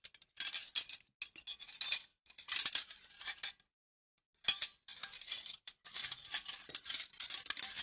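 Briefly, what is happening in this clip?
Metal cutlery clinking and rattling as it is laid on a table: quick runs of clinks and light scrapes in two spells.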